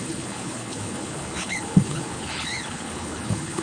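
Newborn kittens giving short, high-pitched squeaking mews, two of them, with a soft thump about two seconds in and a few light knocks near the end.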